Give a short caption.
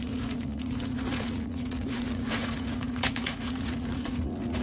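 Packaging crinkling and rustling as it is handled and opened.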